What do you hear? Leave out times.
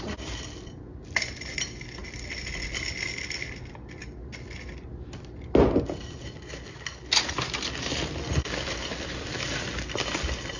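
Baked pecans being moved into glass mason jars: a rattle of nuts and clinks of glass, with a few sharp knocks.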